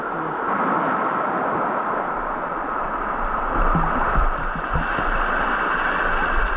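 Shallow, fast river water rushing and gurgling over a bed of rounded stones, a steady rush, with a few low thumps about four seconds in and again near the end.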